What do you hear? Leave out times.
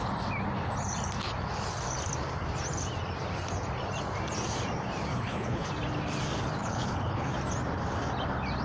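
Birds chirping here and there, many short high calls, over a steady outdoor background hiss.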